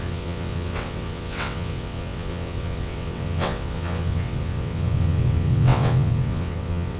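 Handling noises from a small lawn-tractor tire on its steel rim being worked on a wooden workbench: a few soft knocks and clicks over a steady faint hiss, with a low hum swelling about four and a half seconds in.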